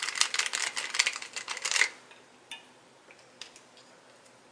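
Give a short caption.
A bit screwdriver with a T10 Torx security bit clicking rapidly as it undoes the retainer-plate screws on a Hope Duo brake lever's master cylinder, in two bursts of dense clicks with a few single ticks between.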